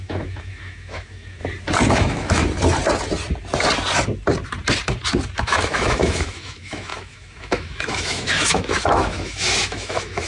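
A hardcover picture book being handled close to the microphone: pages turning and the covers and paper rubbing and tapping. The rustles and taps begin about two seconds in, after a short quiet stretch.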